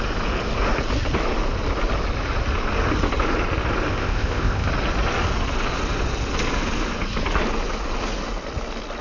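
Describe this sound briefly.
Mountain bike riding down a dirt trail: wind rushing over the helmet or bike camera microphone and tyres rolling on dirt, with a few knocks from the bike over bumps.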